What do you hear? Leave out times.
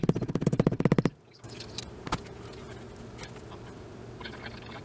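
Leather creaking as glued pieces are pressed and worked by hand.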